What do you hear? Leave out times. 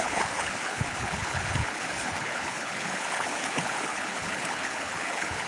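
Shallow rocky creek running steadily over stones.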